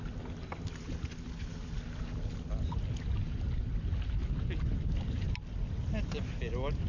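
Wind buffeting the camera microphone on an open boat, a steady low rumble, with a few sharp clicks and knocks and brief voice sounds near the end.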